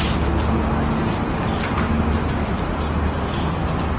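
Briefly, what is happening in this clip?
Night insect chorus: crickets keep up one steady, high, unbroken trill.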